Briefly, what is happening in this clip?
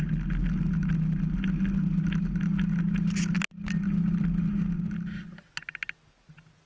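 Wind buffeting the action camera and tyre rumble as a mountain bike rolls fast down an asphalt road, with scattered rattling clicks.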